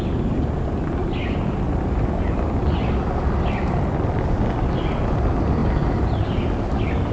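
A small bird chirping repeatedly, short high downward notes about once a second, over a steady low rumble of outdoor background noise.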